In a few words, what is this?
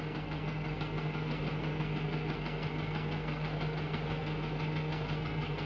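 tractor engine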